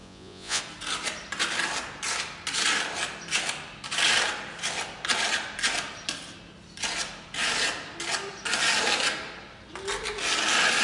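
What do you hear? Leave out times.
Trowel scraping and spreading wet cement along a wall above a skirting tile, in many short strokes with a few longer smears.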